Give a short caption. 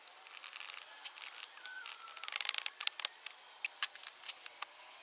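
Gloved hands drawing a pattern out of a sand casting mold with a small tool.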